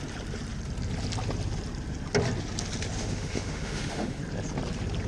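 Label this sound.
wind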